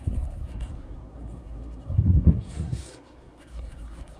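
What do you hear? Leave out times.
Pencil sketching on paper: short, irregular strokes and rubs of the lead with brief pauses between them.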